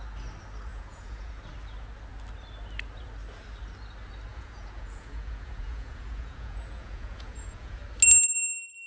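Outdoor ambience: a steady low rumble with a few faint bird chirps. Near the end a single bright bell-like ding rings out and fades over about a second before the sound cuts to silence.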